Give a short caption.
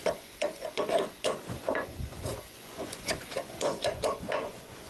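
Steel adjustable spanner clicking and clinking on the square of a hand tap as it is turned in short strokes and refitted, with scraping rubs as the tap cuts a 7/16 BSF thread in a casting.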